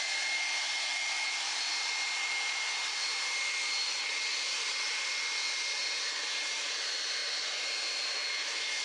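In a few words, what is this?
hair dryer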